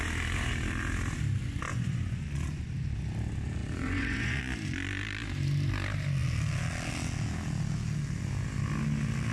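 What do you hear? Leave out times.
Motocross dirt bikes riding the track, their engines revving up and down with the throttle, pitch rising and falling as they pass.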